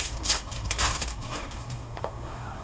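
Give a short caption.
Foil-wrapped football card packs being torn open and crinkled by hand.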